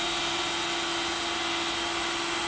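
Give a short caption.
Small electric pressure washer (motorbike washer) running steadily with a constant hum and the hiss of its water spray on a carpet.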